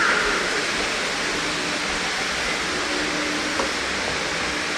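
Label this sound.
room ambience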